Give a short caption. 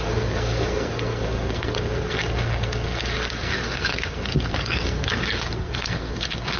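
Wood fire crackling under an iron kadai.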